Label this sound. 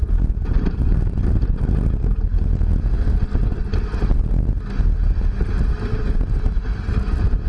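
pickup truck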